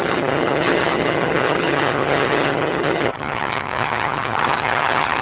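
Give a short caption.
Wind buffeting the microphone of a camera moving along a road, mixed with the noise of the moving vehicle.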